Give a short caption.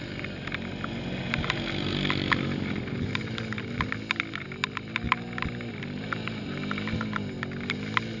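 ATV engines some way off, revving up and down as they work through a mud bog. Scattered sharp clicks and ticks come through over the engine sound.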